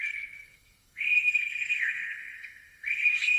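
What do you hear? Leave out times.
Whistle-like tones.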